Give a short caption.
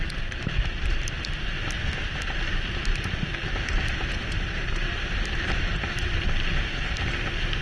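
Wind buffeting the GoPro microphone as a Specialized Enduro mountain bike descends at speed.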